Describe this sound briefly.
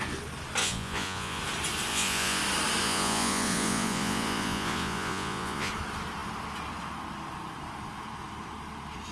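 Pakistan Railways passenger coaches rolling past on the rails as the train pulls into the station, a steady running noise with occasional sharp clacks.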